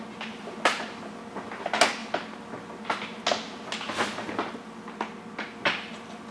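White backing paper being peeled off a vinyl wrap sheet and handled: irregular crinkling and sharp crackles, the loudest about a second and a half and nearly two seconds in.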